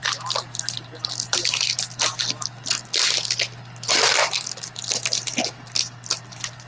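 Foil trading-card pack wrapper crinkling as it is peeled open by hand, in a string of uneven, short crackles.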